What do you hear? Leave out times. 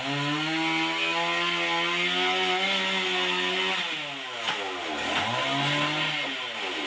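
Chainsaw cutting into a large trembesi log.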